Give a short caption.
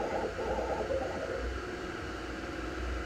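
Two Trees Sapphire Plus 3D printer printing at 130 mm/s: its stepper motors whine in tones that shift in pitch and come and go as the print head changes direction, over a steady fan hiss.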